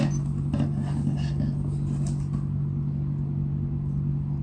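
A steady low hum, with a few small clicks and rubs in the first half as the plastic adjustable spray nozzle of a foam cannon is handled and turned.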